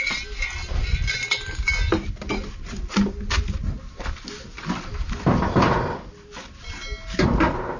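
An animal calling in two spells, a couple of seconds long near the start and briefly near the end, among knocks and scraping of things being moved about.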